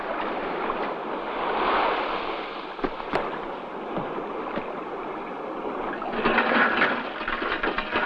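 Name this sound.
waves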